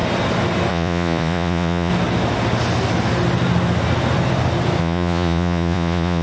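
Amtrak double-deck passenger train pulling slowly out past the platform. Its cars roll by with a steady low drone from the diesel locomotive.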